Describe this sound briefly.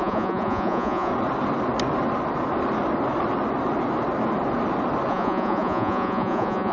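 Steady road and engine noise inside a moving car, picked up by a dashcam.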